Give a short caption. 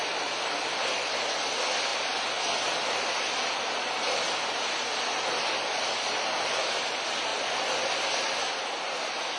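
Steady, even industrial background noise in a packaging plant.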